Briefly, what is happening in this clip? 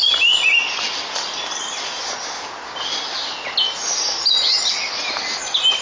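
Woodland songbirds singing, bursts of rapid, high twittering phrases that come and go, over a steady background hiss.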